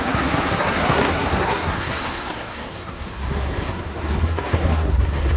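Lexus ES rolling slowly over packed snow on snow-chained tyres, heard from outside beside the front wheel, with wind rumbling on the microphone. The low rumble grows louder about three seconds in.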